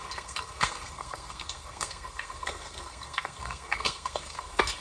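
Eggs frying in bacon fat on low heat: a faint sizzle with scattered, irregular sharp pops and crackles of spitting fat.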